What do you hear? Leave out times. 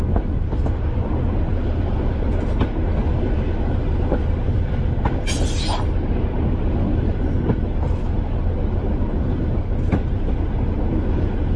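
English Electric four-cylinder diesel engine of the Class 205 'Thumper' diesel-electric multiple unit running under way, a steady low drone heard from the driver's cab.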